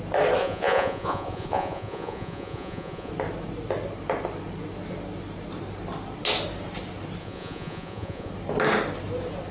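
A knife scraping diced cucumber and chopped herbs off a wooden chopping board into a stainless steel bowl: about ten short scrapes and taps, unevenly spaced, the loudest about eight and a half seconds in.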